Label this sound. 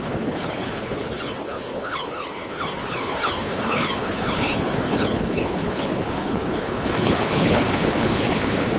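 wind and surf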